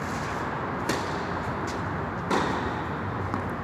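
A tennis racket strikes the ball on a serve about a second in, then there is a second ball impact about a second and a half later as the serve is returned. A steady hum runs underneath.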